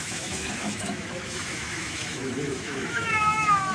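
Hand sprayer hissing steadily as water rinses a wet cat, and about three seconds in the cat gives one drawn-out meow that falls slightly in pitch.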